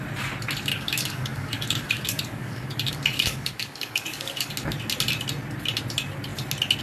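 Mustard seeds spluttering in hot sesame oil in an aluminium pressure cooker: rapid, irregular sharp pops and crackles. The popping is the sign that the oil is hot enough for the tempering.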